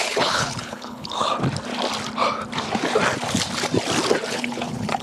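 Shallow river water splashing and sloshing in quick, irregular strokes as hands grope and grab for fish in the water.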